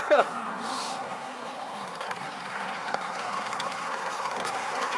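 Road traffic on a main road: a vehicle engine running steadily under the rush of passing cars, with the noise growing louder near the end as another vehicle approaches.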